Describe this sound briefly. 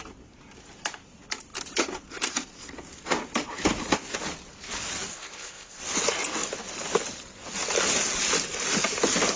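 Plastic bags and plastic wrap crinkling and rustling as items are handled and pulled about, with scattered knocks and clinks of hard objects.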